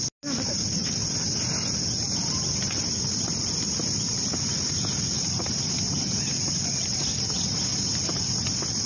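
Insects in the trees keep up a steady, high-pitched shrill drone, with faint light taps in a loose rhythm, which the stills suggest are a skipping rope striking the dirt.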